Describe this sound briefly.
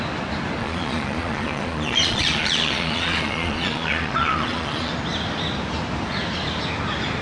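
Birds chirping and calling outdoors: runs of quick repeated chirps.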